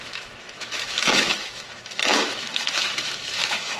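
Parcel packaging being handled and cut open: crinkling and crackling of the wrapping, with two louder rustles about a second apart.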